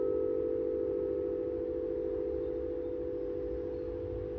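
Quartz crystal singing bowls ringing on after being played, a steady low hum of several close tones with a slow wavering beat, slowly fading. A higher overtone dies away about one and a half seconds in.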